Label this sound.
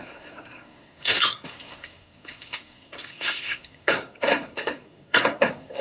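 screwdriver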